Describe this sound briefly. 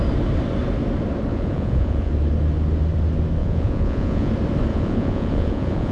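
A car driving slowly: a steady low rumble of engine and tyres on the road.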